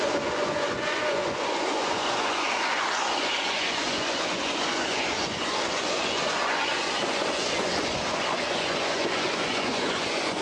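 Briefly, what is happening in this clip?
Steam-hauled excursion train running on the track, heard from aboard beside a coach: a steady, loud running noise of wheels on rails.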